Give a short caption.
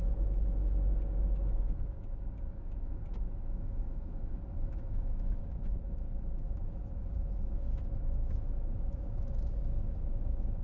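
Vantech Cordo Leaves camper van driving, heard from inside the cab: a steady low road-and-engine rumble with a constant hum.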